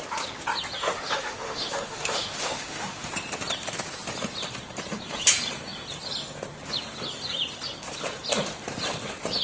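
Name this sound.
horse hooves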